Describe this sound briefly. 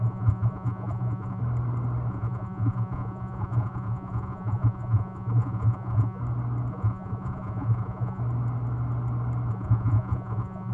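A steady low mechanical drone that does not change, with faint light ticking above it. The uploader notes that it is not a chainsaw.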